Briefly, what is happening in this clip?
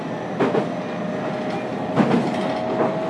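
JR Kyushu 813 series electric train (Toshiba GTO inverter) running, heard from inside the motor car.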